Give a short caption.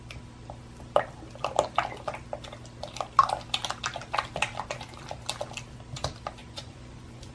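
Wire balloon whisk beating eggs into cream cheese in a glass bowl.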